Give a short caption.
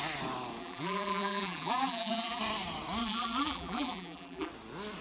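Small glow-fuel engines of nitro RC buggies revving hard and easing off as the cars race around a dirt track, their high whine rising and falling over and over.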